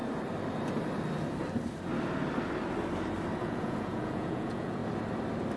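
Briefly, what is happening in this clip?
Volvo FH12 500 truck's inline-six diesel engine running under way.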